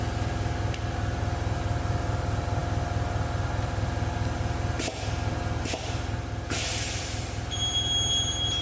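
Hunter GSP9700 Road Force balancer running a measurement spin with a steady motor hum and drone. About five seconds in come two knocks, then a short hiss as the spin ends and the hood lifts, and near the end the machine gives a beep lasting about a second.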